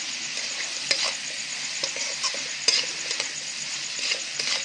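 Metal spatula scraping and knocking against a large wok (kadai) while stir-frying egg, prawns, chicken and shredded vegetables, over a steady sizzle. Sharp scrapes stand out about a second in, near three seconds and again between four and five seconds.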